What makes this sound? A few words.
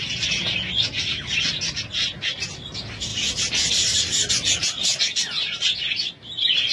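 budgerigar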